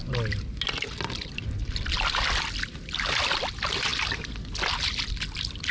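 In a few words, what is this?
water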